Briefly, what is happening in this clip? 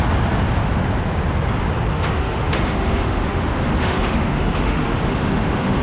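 Steady rushing of a rocky river flowing under a suspension bridge, with a few short knocks from footsteps on the wooden planks of the bridge.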